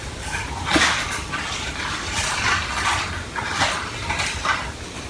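Thin clear plastic packaging crinkling on and off as a small bag is opened and handled.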